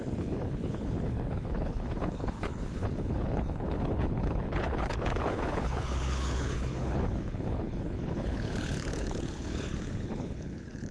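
Passenger train rumbling past below, mixed with heavy wind buffeting on the microphone; the noise dies down over the last few seconds.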